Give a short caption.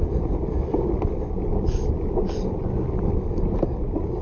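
Cyclocross bike riding fast over bumpy grass: a steady rolling rumble from the knobby tyres, with frequent clicks and rattles from the bike over the bumps.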